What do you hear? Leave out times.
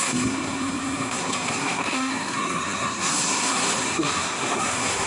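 Hyundai tracked excavator working a harvester head: the diesel engine runs steadily under hydraulic load, its pitch shifting a little as the head grips and feeds tree trunks. Scattered short knocks and cracks of wood come through.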